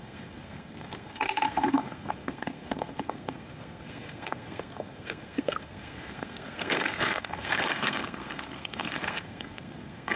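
Crinkly material being handled and crumpled: a run of sharp crackles and clicks about a second in, then a longer spell of rustling a few seconds later.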